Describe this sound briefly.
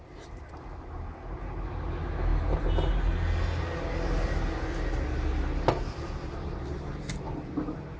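Handling noise from an opened battery charger.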